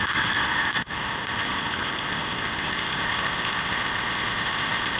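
Two short sharp clicks about two-thirds of a second apart, then faint steady hiss with a thin steady tone.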